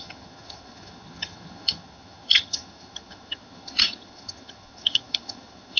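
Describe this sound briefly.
Small metallic clicks and ticks of needle-nose pliers prying open a tiny steel split ring and working it onto a fishing swivel, scattered irregularly, with a few sharper clicks.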